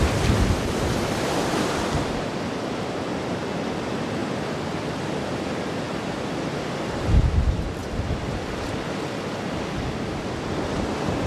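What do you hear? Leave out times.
Storm-surge waves from Lake Erie crashing over a shoreline wall, with strong wind buffeting the microphone.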